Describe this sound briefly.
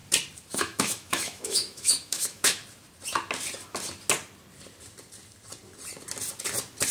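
A deck of tarot cards shuffled by hand.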